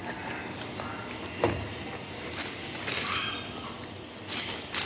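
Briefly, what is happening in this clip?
A few scattered knocks and clatter as a steel pot of pineapple peels is handled on a gas stove.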